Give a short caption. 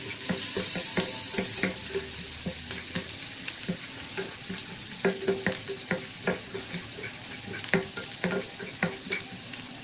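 Garlic and onion sizzling as they sauté in melted margarine in a frying pan, with a spatula scraping and clicking against the pan as it stirs.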